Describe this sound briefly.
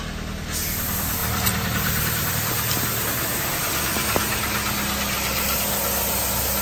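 2008 Dodge Avenger's 2.4-litre Dual VVT four-cylinder engine idling steadily, first heard from inside the cabin.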